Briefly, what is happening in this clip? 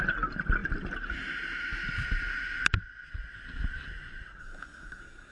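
Scuba regulator breathing heard through an underwater camera: a slow cycle of breaths, each inhale a short hiss through the regulator and each exhale a longer rumble of bubbles. A steady high tone runs underneath.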